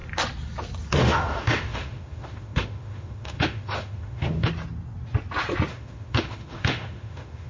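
A basketball bouncing on hard ground: about a dozen sharp thuds at irregular intervals, the loudest about one and one and a half seconds in, over a faint low rumble.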